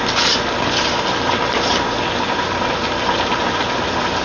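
Onion powder being shaken from a spice shaker into a pot: a brief rustle about half a second in and a couple of light clicks, faint over a steady low hiss.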